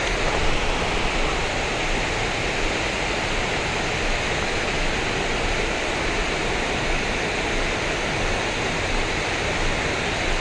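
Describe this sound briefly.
Steady rush of flowing river water.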